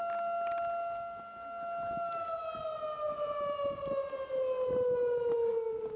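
A siren wailing on one steady pitch, then winding down, its pitch falling slowly over the last few seconds. Scattered sharp clicks sound over it.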